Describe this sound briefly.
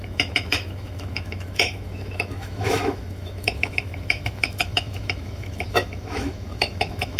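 A knife cutting a fried noodle pancake (martabak mie) on a plate, the blade clicking and knocking against the plate in many short, irregular taps.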